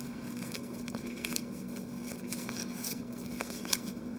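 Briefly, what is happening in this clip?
Football trading cards being handled and flipped through one by one, with soft card clicks and slides.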